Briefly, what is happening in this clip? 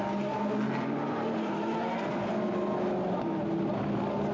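Several World Rallycross Supercars racing, their turbocharged four-cylinder engines revving up and down, more than one engine note overlapping at once.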